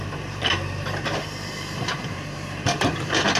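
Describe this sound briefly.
JCB backhoe loader's diesel engine running steadily while the backhoe digs soil.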